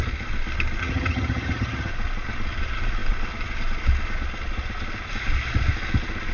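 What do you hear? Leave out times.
Dirt bike engine running at a steady, low trail pace, with irregular low thumps and knocks as the bike rides over a rough, stony track.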